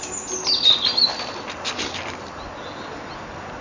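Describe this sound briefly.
Birds chirping in the background, with a few sharp clicks from handling.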